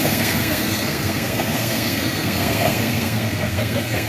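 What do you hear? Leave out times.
Double-stack intermodal freight train's loaded well cars rolling past, a steady rumble of steel wheels on rail. Thin, steady wheel squeal rides over it.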